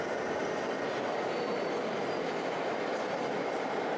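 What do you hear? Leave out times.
Radio-controlled model tractors running steadily as they pull tillage implements through soil, their electric drives and gearboxes heard over the constant background din of a busy exhibition hall.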